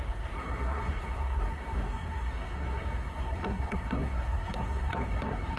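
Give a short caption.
Electric locomotive horn on an approaching goods train: a short note.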